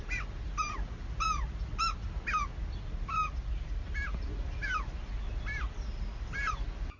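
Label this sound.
magpie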